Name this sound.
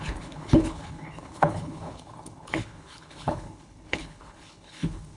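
sizzling pot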